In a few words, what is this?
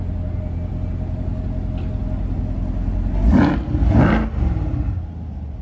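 car engine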